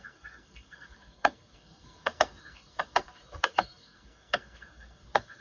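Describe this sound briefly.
Computer mouse clicking: a dozen or so sharp clicks at irregular intervals, several in quick pairs, as text boxes are pasted and dragged into place on a form.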